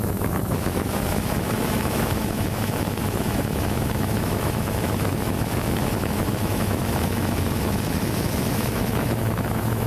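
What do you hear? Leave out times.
Quadcopter drone's propellers humming steadily, picked up by the camera mounted on the drone itself, with wind rushing over the microphone.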